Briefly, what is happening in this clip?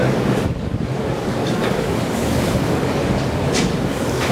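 ITK glass passenger elevator travelling: a steady low rumbling noise.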